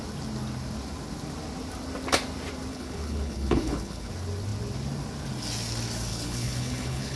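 Two sharp clicks about a second and a half apart near the middle. Then, from about three-quarters of the way in, a steady sizzling hiss as ground spices are stirred with a wooden spoon into onions frying in a steel pot.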